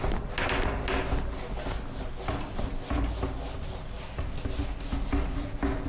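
Whiteboard duster rubbing across a whiteboard in a series of short, uneven wiping strokes, clearing marker writing off the board.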